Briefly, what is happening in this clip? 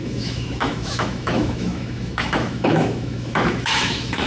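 Table tennis rally.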